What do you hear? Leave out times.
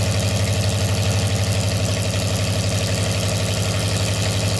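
Hot-rodded 1939 Ford flathead V8-60 with dual carburettors, on its first start after assembly.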